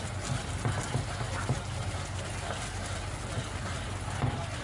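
Pork steak simmering in a saucy skillet, a steady sizzle, with several knocks of a wooden spatula against the pan as the meat is stirred; the loudest knock comes about four and a half seconds in.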